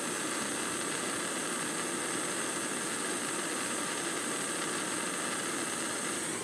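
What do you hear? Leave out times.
Propane torch flame hissing steadily while it heats a twisted copper wire splice for soldering. The hiss shifts in tone a few times.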